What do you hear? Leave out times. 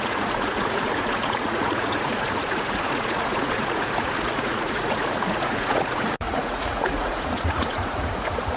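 Shallow stream running steadily over rocks.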